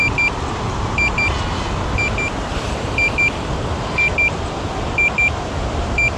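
Drone remote controller beeping, a short double beep about once a second, its warning signal while the drone is in return-to-home. Steady low background noise runs underneath.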